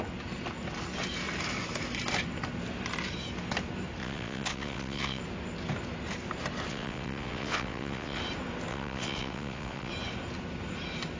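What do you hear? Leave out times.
A thin wire being handled under a truck's dashboard: scattered clicks and light rustles against the plastic trim, over a steady low hum, with short high chirps now and then.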